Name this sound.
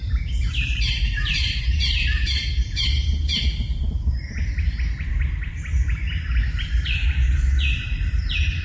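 bird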